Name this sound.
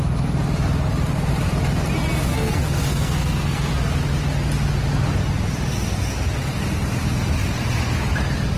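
food truck motor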